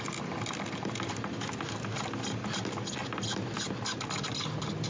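Phillips screwdriver turning out the centre screw through a tow mirror's broken lower glass: quiet, irregular scraping and small clicks of the metal tip and loose glass shards.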